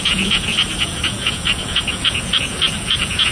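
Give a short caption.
Night insect chorus in a rice paddy.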